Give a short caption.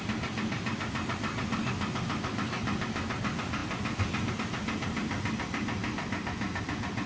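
Snack food extrusion line running: the extruder, cutter and conveyors make a steady mechanical din with a fast, even rattle.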